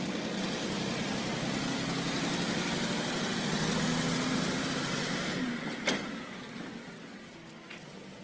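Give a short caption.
Toyota 6FGU35 8000 lb forklift engine running as the truck drives around, rising and easing off in several long swells.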